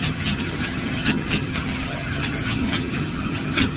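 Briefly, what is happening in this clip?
Small tourist train's open carriage in motion: a steady low rumble with frequent clattering rattles.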